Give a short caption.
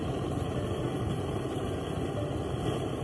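Handheld gas torch burner running with a steady rushing flame, held against firewood to light it.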